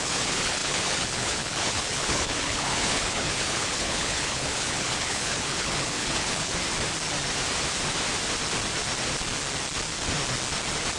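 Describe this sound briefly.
Radio static from a USB RTL-SDR receiver tuned to the 2-meter band during a satellite pass: a steady, loud hiss with something just starting to be heard in it, not decipherable.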